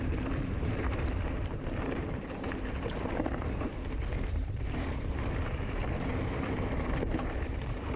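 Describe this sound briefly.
Mountain bike riding down a rough trail: tyres rumbling and the bike rattling over rocks, with wind buffeting the camera microphone.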